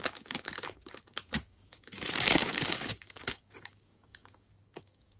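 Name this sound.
crisp packet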